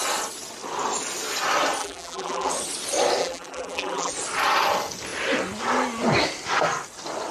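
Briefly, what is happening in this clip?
Water pouring from a plastic watering can onto compost in seedling trays and root-trainer pots, watering in freshly sown runner beans.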